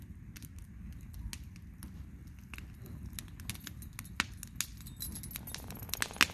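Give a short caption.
Wood campfire crackling and popping in a steel fire ring, with irregular sharp snaps over a low steady rumble.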